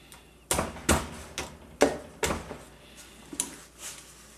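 A string of sharp, irregularly spaced taps and knocks, starting under a second in, as the rear trigger-mechanism pin of a Remington Model 740 Woodsmaster rifle is worked out of the receiver.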